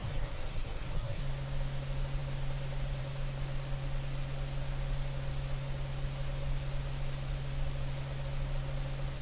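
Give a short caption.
Steady loud static-like hiss with a constant low hum underneath, unchanging throughout.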